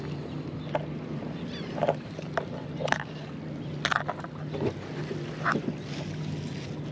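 Footsteps crunching on a beach of crushed shell, about one step a second, over a steady low motor hum.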